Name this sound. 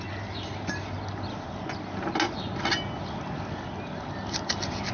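birds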